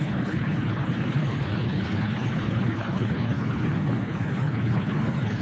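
Steady hum of distant road traffic, with no distinct events.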